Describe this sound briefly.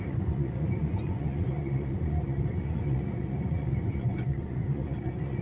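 Truck driving on the road: steady engine and road rumble.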